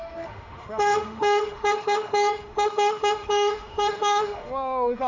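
A horn sounding at one steady pitch: one longer blast, then a rapid run of short toots, about four a second, for around three seconds.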